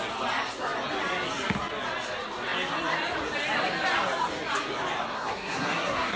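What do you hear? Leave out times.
Several people talking and laughing at once, too overlapped for any words to be made out.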